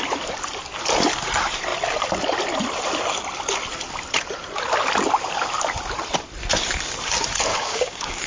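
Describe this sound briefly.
Creek water splashing and sloshing as people wade and jab poles into a debris clog, with many short sharp splashes scattered over steady running water.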